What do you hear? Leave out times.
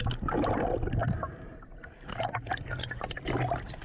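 Water sloshing and splashing around a swimming spearfisher, picked up by a GoPro HERO7 Black at and under the surface.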